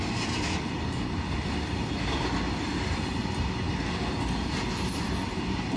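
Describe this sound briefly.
A freight train's wagons rolling steadily past.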